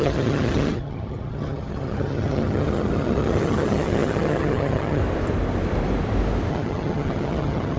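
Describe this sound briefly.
Ocean surf breaking and washing below a pier, a steady rushing noise, with wind buffeting the microphone.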